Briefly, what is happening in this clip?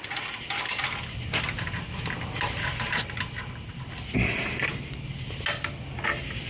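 Metal hand tools clicking and clinking against a Dana 30 front differential housing while it is being bolted up: irregular light knocks.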